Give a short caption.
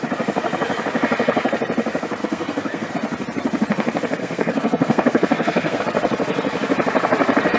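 Helicopter approaching.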